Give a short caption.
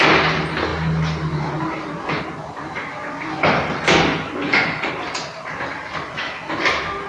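Electric drive of a Caterwil GTS3 tracked stair-climbing wheelchair crawling down a flight of stairs.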